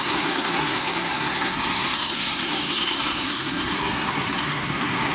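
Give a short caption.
Mini stone crusher running, belt-driven by a small single-cylinder diesel engine, with a rock being broken in its toothed jaws.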